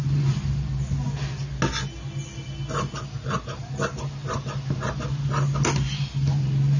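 Large tailor's shears cutting cotton blouse lining cloth on a wooden table: the blades scrape and snip in a run of small ticks, with two sharper clicks. A steady low hum runs underneath.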